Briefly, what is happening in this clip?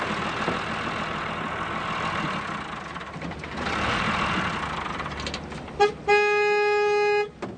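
A delivery truck's engine running as it drives up.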